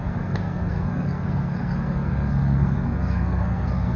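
Steady low background hum, with a faint tick about half a second in as the pages of a sticker book are turned.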